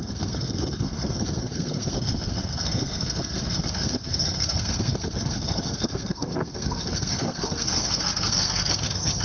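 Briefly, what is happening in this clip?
GMC 6500 grain truck's engine running.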